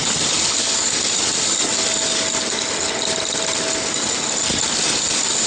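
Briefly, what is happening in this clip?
Vacuum cleaner running through a hose wand and crevice tool, its motor a steady whine, played at double speed.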